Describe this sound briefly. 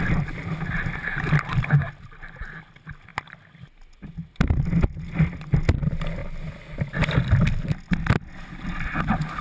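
Water splashing and rushing over a GoPro Hero 2 mounted low on the nose of a skimboard as it skims through shallow surf, with muffled buffeting from the camera housing.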